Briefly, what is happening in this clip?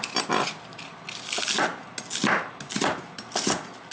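Chef's knife chopping onion on a wooden cutting board: runs of quick, sharp knocks with short pauses between.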